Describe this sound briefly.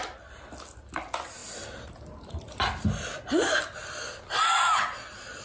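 Close-up eating sounds: soft chewing and mouth clicks.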